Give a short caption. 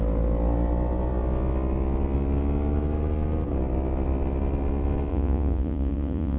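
Small parallel-twin sport motorcycle engine pulling hard.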